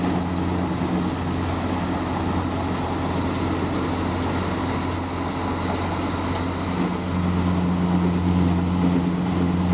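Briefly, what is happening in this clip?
Swaraj 744 XT tractor's three-cylinder diesel running under load, driving a threshing machine through its PTO while dry crop stalks are fed into the drum. A steady mechanical drone whose hum shifts slightly in pitch a few times as the load changes.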